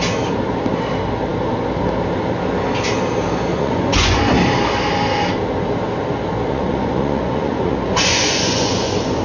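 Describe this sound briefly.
Long Island Rail Road M7 railcar running, heard from inside its restroom: a steady low rumble of the wheels and running gear.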